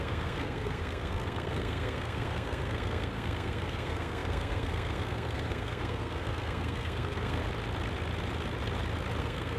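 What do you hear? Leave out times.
Avro Lancaster bomber's Rolls-Royce Merlin V12 engines running steadily at low power on the ground, a deep even drone with propeller noise.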